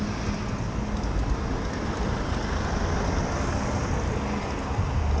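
Street traffic: motor vehicles running along a city street, a steady road noise with a low engine hum underneath.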